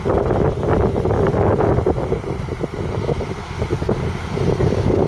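Deutz-Fahr 5660-HTS combine harvester running on its 6.1-litre six-cylinder diesel: a steady drone with irregular mechanical rattling and clatter.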